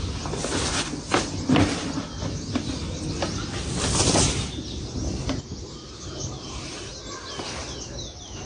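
Outdoor ambience with small birds chirping in the background, short falling chirps through the second half. Two sharp knocks close together about a second in are the loudest sounds.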